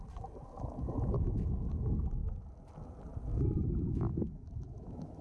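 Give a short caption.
Underwater sound picked up by a submerged camera: a muffled, low rumble and swirl of moving water, with scattered faint clicks.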